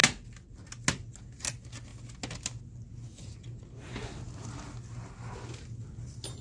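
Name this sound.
laptop case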